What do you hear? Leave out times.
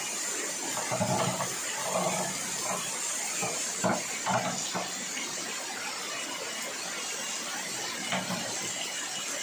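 Torrential rain falling steadily as an even hiss.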